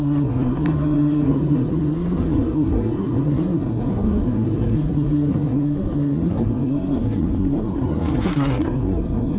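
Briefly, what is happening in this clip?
Suzuki Hayabusa's inline-four engine running steadily at highway cruising speed, heard from the rider's seat with wind rushing over the microphone.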